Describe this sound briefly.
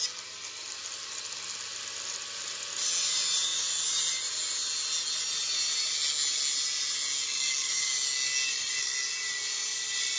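Electric grinder running with a knife blade held against the wheel: a continuous hissing grind over the motor's steady hum.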